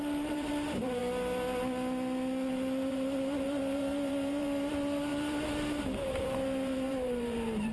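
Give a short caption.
Aussie Racing Car's engine at racing revs, heard from inside the cockpit.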